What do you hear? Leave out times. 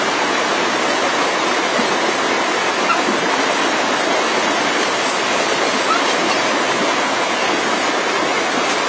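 Shallow river water rushing over and between boulders in small rapids: a steady, even rushing noise.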